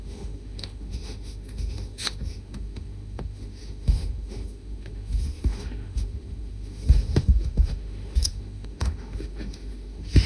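Needle and embroidery floss worked through evenweave cross-stitch fabric: soft irregular pokes and short swishes of thread being drawn through, with a few louder rustles about six and a half seconds in and near the end.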